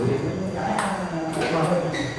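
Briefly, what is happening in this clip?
Voices talking in a hall, with a handful of sharp, ringing clicks of a table-tennis ball bouncing, irregularly spaced.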